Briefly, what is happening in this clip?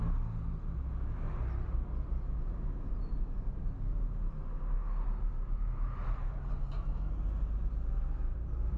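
Inside the cabin of a 2003 Ford Fiesta Supercharged under way: its supercharged 1.0-litre engine running, with road rumble, the engine note rising and falling with speed.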